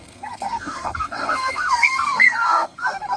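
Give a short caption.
Labrador Retriever puppies whining for attention.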